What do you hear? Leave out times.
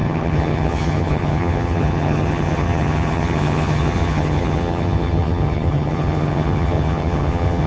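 Korail RDC Mugunghwa diesel railcar pulling in alongside the platform: its diesel engines run with a low, steady throb under the rumble of wheels on rail, which grows louder as the cars come alongside.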